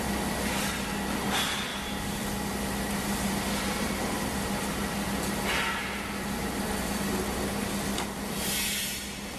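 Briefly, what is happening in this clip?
BC560 toy filling line running: a steady blower hum with rushing air as fibre is blown through the filling nozzle into a plush toy.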